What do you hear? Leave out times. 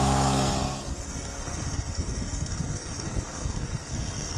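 1969 Solex 3800's 49.9 cc two-stroke single-cylinder engine running at a steady cruising speed under way, an even buzz that holds one pitch.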